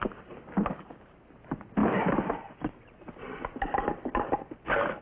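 Knocks and clatter of split firewood logs being handled and set down, loudest about two seconds in, with smaller clicks and knocks between.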